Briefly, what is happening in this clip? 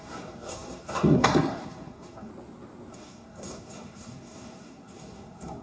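Scattered metal clicks, taps and clanks of bolts, washers and nuts being fitted by hand through the steel foot platform and ladder of a ladder tree stand.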